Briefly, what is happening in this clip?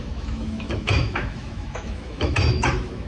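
Scattered metal clinks and knocks, about a dozen at irregular intervals, a few with a short ring, as the lower control arm, ball joint and coil spring of a 1968 Firebird front suspension are handled and positioned by hand.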